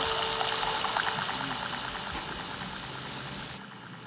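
A guitar chord ringing out and fading away, leaving a faint hiss that cuts off suddenly near the end.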